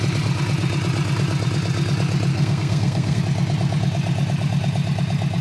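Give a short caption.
Yamaha VMAX's V4 engine idling steadily.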